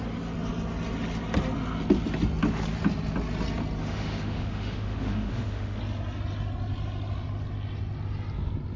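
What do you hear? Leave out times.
A small redfish splashing at the water's surface beside a kayak as it is landed.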